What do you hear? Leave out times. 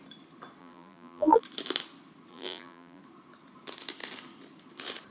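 Close-up eating sounds: chocolate-covered pretzels bitten and chewed.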